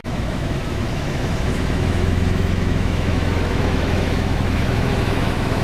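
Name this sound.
child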